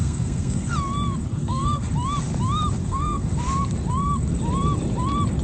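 Baby monkey giving a quick series of about ten short cooing calls, each rising and falling in pitch, roughly two a second, starting about half a second in. Beneath them runs a steady low rumble.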